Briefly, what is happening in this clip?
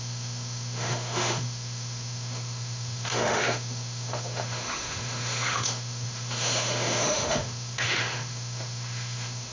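Small plastic fittings and an aluminium curtain track clicking and clattering on a wooden tabletop as they are handled and fitted together, in scattered short knocks and brief rattles. A steady low hum runs underneath.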